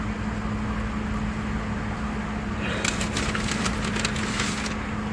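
Paper food wrapper crinkling and rustling in quick crackles for about two seconds, starting about three seconds in, over a steady low hum inside the car.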